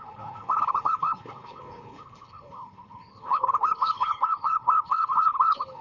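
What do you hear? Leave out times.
Zebra dove (perkutut) singing repeatedly: bouts of fast rolling, staccato notes alternate with softer, bending coos, over and over. Small birds chirp faintly in the background.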